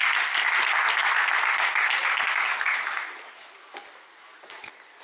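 Audience applauding, dying away about three seconds in.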